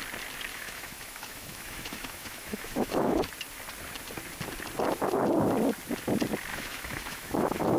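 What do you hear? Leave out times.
Mountain bike clattering over rocky, rooty singletrack as heard from a rider-mounted camera: an irregular run of knocks and rattles from tyres, frame and mount.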